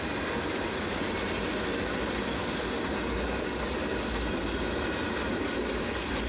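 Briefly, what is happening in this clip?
Diesel freight locomotive air horn sounding three blasts.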